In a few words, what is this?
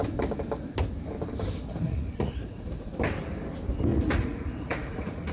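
fireworks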